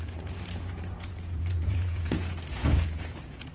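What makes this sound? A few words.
plastic packaging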